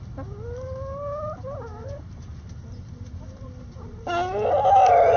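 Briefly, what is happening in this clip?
Backyard chickens clucking, with a rooster crowing several times.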